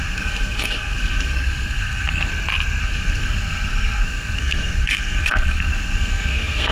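Steady night chorus from the marsh: a continuous high ringing at two pitches. A few short clicks and rustles come from a knifefish being cut open with a knife by hand, the loudest a little past five seconds in.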